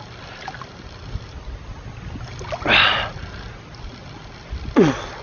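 A swimmer doing doggy paddle in a cold lake: quiet water sloshing and lapping around him. A louder splash-like burst comes about three seconds in, and near the end there is a short grunt from him that falls in pitch.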